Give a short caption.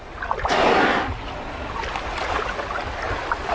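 Sea water washing at the edge of the sea ice, with a few short rushing bursts.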